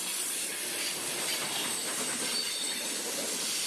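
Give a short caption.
CSX freight cars, coal hoppers and gondolas, rolling past close by: a steady clatter of steel wheels over the rails, with thin high-pitched wheel squeal coming and going.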